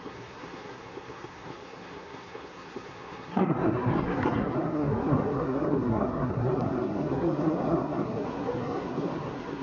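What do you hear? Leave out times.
Steady rain with two rolls of thunder.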